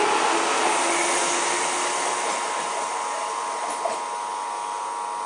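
Electric multiple unit suburban train running on the rails: a steady rolling rush with a constant whine, slowly fading.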